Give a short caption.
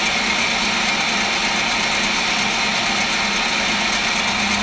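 Friction stir welding machine running steadily, its spindle turning the tool as it stirs along the butt joint of aluminium plates.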